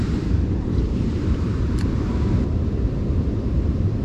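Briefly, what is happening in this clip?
Steady low roar of water rushing through a spillway.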